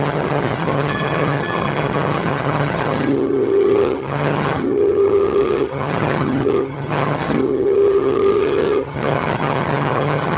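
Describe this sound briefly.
Climax geared steam locomotive running under way, heard from inside the cab.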